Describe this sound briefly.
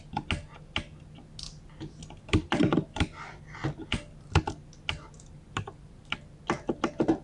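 Typing on a compact 60% mechanical keyboard: irregular keystrokes.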